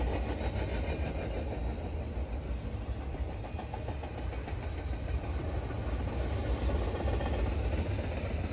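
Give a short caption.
Union Pacific double-stack intermodal container train rolling past.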